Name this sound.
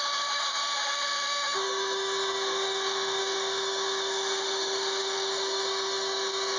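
CNC router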